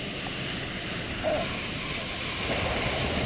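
Steady rushing wind noise on the microphone while moving down an artificial ski slope, growing a little louder near the end.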